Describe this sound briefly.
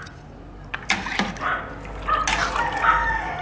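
A metal spoon stirring pasta through water that has not yet come to the boil in a metal pot: water swishing and sloshing.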